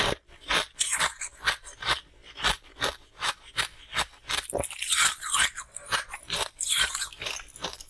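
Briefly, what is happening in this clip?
Ice being bitten and chewed close to the microphone.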